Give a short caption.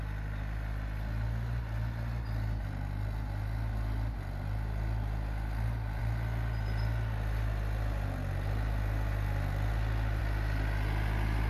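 Small farm tractor's diesel engine running steadily close by while its front dozer blade pushes crushed gravel.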